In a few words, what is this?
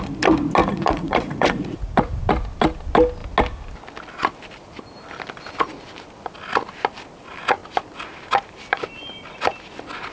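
wood chopping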